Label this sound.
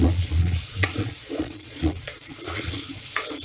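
stirring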